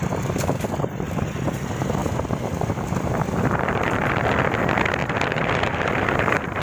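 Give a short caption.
Suzuki Raider J 115 Fi motorcycle's single-cylinder four-stroke engine pulling away, its slow firing pulses giving way to a steady run as the bike picks up speed.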